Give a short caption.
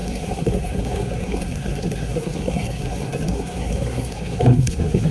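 Steady low hum and water noise of a running aquarium filter and pump, heard through a camera submerged in the tank.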